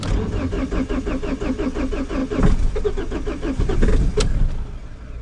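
Ford Focus 1.8 TDCi diesel engine cranking on its starter motor from a hard cold start, with fast, even compression pulses for about four seconds, louder partway through, then the starter cuts out with a click. The engine almost catches but does not start.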